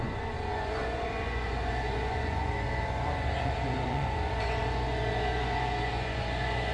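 Steady mechanical drone of workshop machinery running, with several held tones over a low hum, and a single knock just after the start.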